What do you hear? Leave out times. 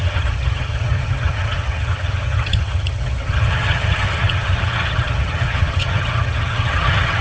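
Steady wind rumble on the microphone and water washing against a kayak hull.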